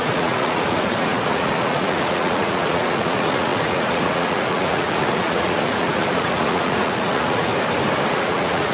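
Chamadka Falls, a cascading waterfall of muddy water over rock ledges, rushing steadily; the sound comes in a moment after the start and holds at an even level throughout.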